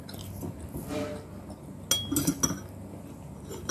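A person chewing a mouthful of noodle soup, then a metal spoon clinking several times against a ceramic bowl about two seconds in, with another clink near the end.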